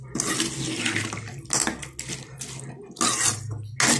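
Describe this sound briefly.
Steel spoon scraping and clinking against an aluminium kadai as a thick chicken fry is stirred, in quick irregular strokes over a steady low hum.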